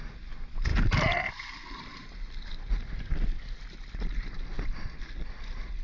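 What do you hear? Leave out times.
Seawater sloshing and splashing close around a surfboard and the camera.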